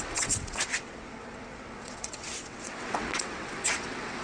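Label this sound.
cat toy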